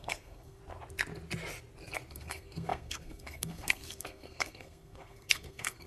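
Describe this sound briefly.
Close-miked chewing and mouth sounds of someone eating mutton curry and rice by hand.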